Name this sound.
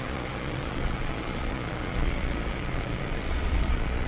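background rumble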